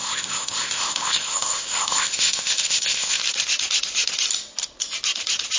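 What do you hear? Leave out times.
Handheld vegetable peeler shaving a zucchini into long ribbons: a fast run of crisp scraping strokes.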